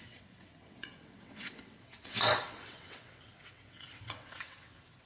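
Metal fork clinking against a glass plate while picking up salad: a few light clicks and one louder, sharp clink about two seconds in.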